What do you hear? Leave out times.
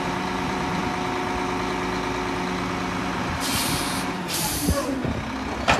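Mack LEU garbage truck's engine idling steadily.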